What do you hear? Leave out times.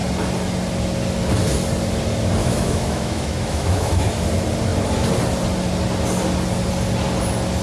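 Kawasaki Kinki Sharyo C151 metro train heard from inside the carriage while running: a steady rumble of wheels on rail under a steady hum.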